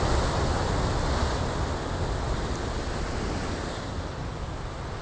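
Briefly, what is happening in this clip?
Ocean swell breaking and washing white over the rocks below, a continuous surf noise.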